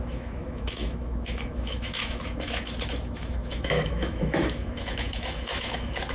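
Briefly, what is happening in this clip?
Foil wrapper of a Pokémon booster pack crinkling and crackling in irregular bursts as it is handled and opened.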